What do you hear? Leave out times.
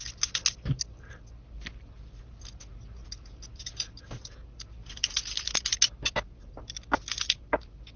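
Clicking, tapping and clinking of small hardware and a screwdriver as an RC truck kit chassis is put together by hand, with scattered sharp taps as the parts and frame rails are handled and set down.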